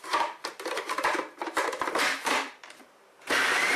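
Plastic lid of a food processor clicking and knocking as it is fitted and locked, then about three and a half seconds in the motor switches on with a loud steady whirr and a whine that rises slightly as it comes up to speed, blending rocket, cashews, basil and oil for pesto.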